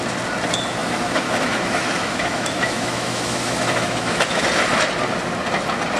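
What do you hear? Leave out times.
Freight train cars rolling past on the adjacent track, a steady clatter and rumble of wheels on rail, mixed with the diesel engines of the excavator and backhoe running at the track work.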